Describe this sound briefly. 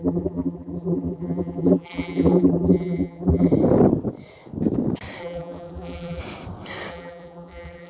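A person breathing hard in uneven bursts, with quieter pauses between them.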